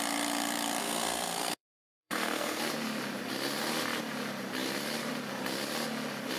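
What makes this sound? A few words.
garden tractor engine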